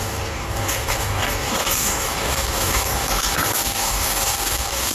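Packaging being handled by hand while a parcel is unpacked: soft scattered rustling with a few sharp taps or clicks, about one every second or two.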